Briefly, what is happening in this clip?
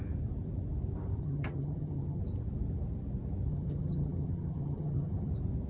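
Garden ambience: birds call now and then over a steady high-pitched drone.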